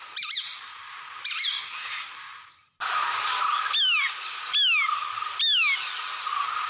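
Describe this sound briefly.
Shikra calling.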